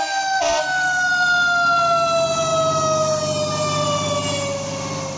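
Fire rescue truck's siren in one long tone, its pitch falling slowly and steadily, with two short horn blasts near the start. The truck's heavy diesel rumbles as it passes, then fades away.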